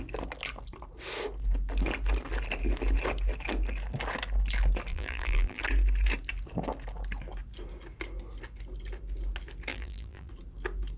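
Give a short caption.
Close-miked eating of spicy braised chicken (jjimdak) and rice: continuous wet, clicky chewing and crunching mouth sounds.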